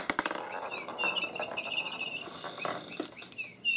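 A quick run of sharp taps and clicks at the start, then a high, rapidly warbling chirp, heard twice, the second near the end.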